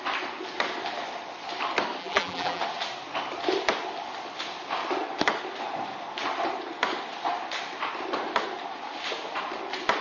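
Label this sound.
ping pong ball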